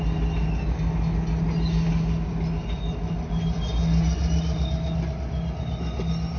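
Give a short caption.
Lancaster & Chester diesel locomotive running with a steady low drone as it pulls a few covered hopper cars slowly along the track. Thin, high-pitched squeals from the steel wheels on the rails come and go.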